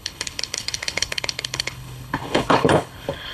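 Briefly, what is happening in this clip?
Plastic clicks from a handheld curling wand being handled and switched on: a fast run of small sharp clicks.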